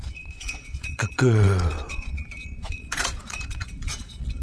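A hanging metal bell clinking and ringing faintly, with a few sharp clinks. About one and a half seconds in, a short vocal sound falls in pitch.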